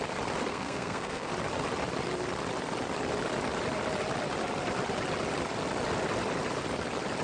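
Heavy rain with strong wind gusting over the microphone: a loud, steady rushing noise with an uneven low rumble.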